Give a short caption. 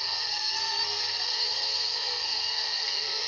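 Small computer cooling fan running with a steady, high-pitched whine of several tones from its damaged bearings. This is the bearing noise that a drop of oil can sometimes cure.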